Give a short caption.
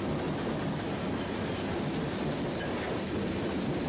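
Freight train cars rolling past close by at speed: a steady rumble with the clickety-clack of steel wheels over the rail joints.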